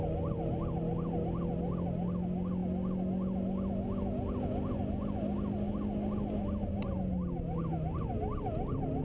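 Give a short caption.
Renault Clio 2.0 four-cylinder engine running under load, heard inside the cabin; its pitch climbs.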